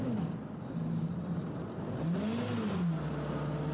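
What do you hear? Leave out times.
Lada engine held at high revs driving the hydraulic pump, the drive straining under heavy load. A steady droning note whose pitch briefly swoops up and back down several times.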